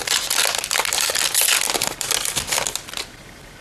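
Foil wrapper of a Yu-Gi-Oh booster pack crinkling as it is torn open and handled, a dense run of crackles that stops about three seconds in.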